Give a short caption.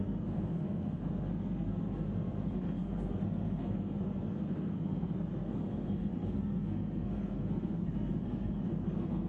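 Steady in-flight cabin noise of a Boeing 707: engine and airflow noise with a strong low hum and a faint high whine.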